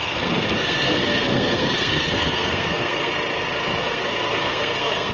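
Motorcycle engine running while riding, with wind rushing over the microphone; the sound starts suddenly just after the start and cuts off abruptly near the end.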